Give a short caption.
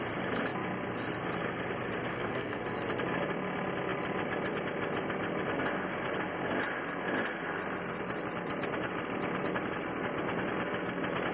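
1984 Honda Odyssey's air-cooled single-cylinder two-stroke engine idling steadily after a cold start. The owner wonders whether it is running lean.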